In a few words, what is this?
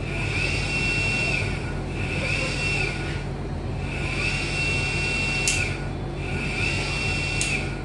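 brushless motor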